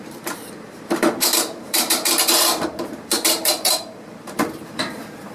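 Mechanical cycle timer knob on a Whirlpool top-load washer being turned by hand, clicking in several short runs of rapid clicks.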